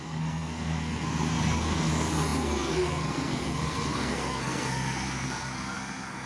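Chiltern Railways Class 168 diesel multiple unit running through the station at speed without stopping. A steady low diesel engine drone and the rush of wheels and air swell as it approaches, peak about one and a half to two and a half seconds in as the carriages pass, then fade as it draws away.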